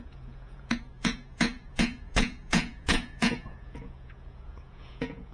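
A claw hammer tapping a screwdriver or punch against a Whirlpool washer transmission at its worm gear shaft seal: eight sharp metal-on-metal strikes about three a second, after one light tap, then a single faint knock near the end.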